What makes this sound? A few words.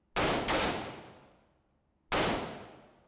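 rifle gunshot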